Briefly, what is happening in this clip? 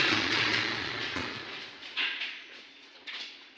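Collapsible metal lattice gate being slid along its track with a long metallic rattling clatter.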